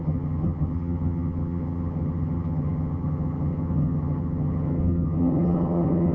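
Steady road and engine noise inside a car's cabin. About four and a half seconds in, the engine note rises and then holds as the car accelerates.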